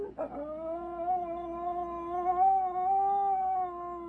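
Siberian husky puppy howling: one long, steady howl that starts about half a second in and drops in pitch as it ends.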